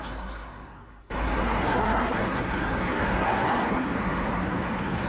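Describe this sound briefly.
Model marine steam engine with two double-acting cylinders, running on steam from its small brass boiler: a steady rushing hiss.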